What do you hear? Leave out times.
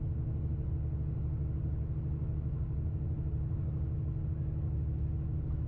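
Interior sound of a Volvo B9R coach under way: a steady engine drone with tyre and road noise at cruising speed.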